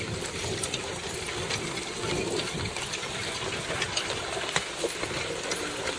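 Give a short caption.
Harness and trace chains of a plough team clinking and jingling as the pair of heavy horses pulls, many small metallic clicks over a steady outdoor noise.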